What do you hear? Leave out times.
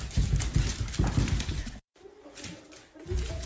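Corgi growling and grunting in play at a TV remote held out to it, the noise heaviest and deepest at its loudest. There are two stretches.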